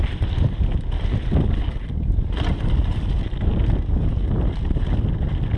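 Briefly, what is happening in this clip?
Wind buffeting the camera microphone as a mountain bike descends a dirt trail at speed, over the rumble of the knobby tyres. Short knocks and rattles come through as the bike hits bumps.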